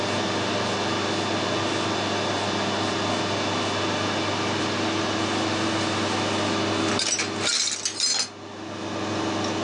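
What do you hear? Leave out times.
Metal lathe turning a steel bar.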